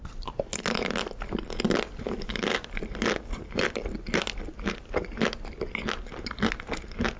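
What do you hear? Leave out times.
Close-miked crunching and chewing of a small chocolate-coated ice cream bite, its hard chocolate shell cracking between the teeth.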